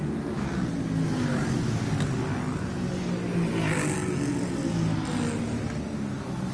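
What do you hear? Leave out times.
Several motorcycles riding past one after another, their engines running together with pitches rising and falling as each bike passes.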